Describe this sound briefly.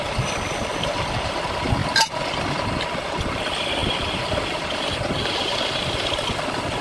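Electric wood lathe running steadily with a steady hum, while a hand-held turning chisel cuts and scrapes the spinning wood, the cutting hiss coming and going in patches.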